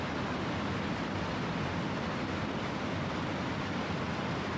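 A small waterfall cascading over rock into a creek pool: a steady rush of falling water.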